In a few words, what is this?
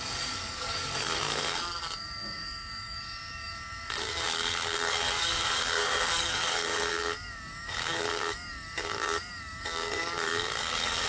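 rotary tool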